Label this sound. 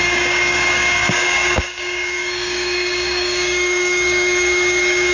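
air pump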